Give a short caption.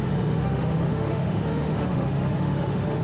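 Large adventure motorcycle engine running at a steady pace while riding.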